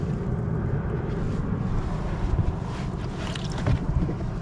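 Wind buffeting the microphone in a steady low rumble over the wash of the sea around a small boat, with a brief louder burst near the end.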